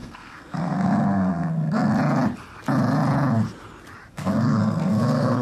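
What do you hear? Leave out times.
Pug puppy play-growling while tugging on a plush toy.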